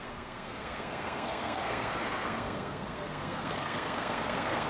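Road traffic passing on a street: a rush of vehicle noise that swells about half a second in and again near the end.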